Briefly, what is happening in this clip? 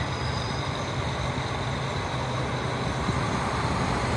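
Dōnan Isaribi Railway KiHa 40 diesel railcar train pulling out of the station.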